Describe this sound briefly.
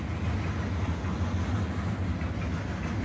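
Mixed freight cars of a manifest train (boxcars, tank cars, hoppers) rolling past at track speed: steel wheels running on the rails, steady and loud throughout.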